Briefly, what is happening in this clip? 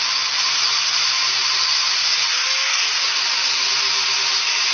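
Short, irregular scraping and sanding strokes on wood.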